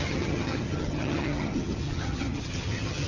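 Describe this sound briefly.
Goods train of open-top freight wagons rolling past close by.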